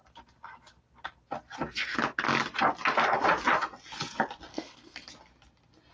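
Pages of a large picture book being turned and handled: a run of paper rustles and crinkles with small taps, busiest in the middle and thinning out near the end.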